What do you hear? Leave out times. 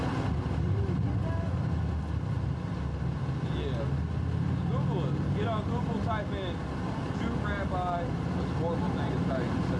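Steady low rumble of city traffic, with transit buses idling at the curb.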